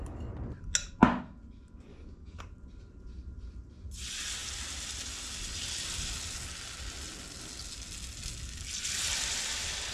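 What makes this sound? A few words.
frying fish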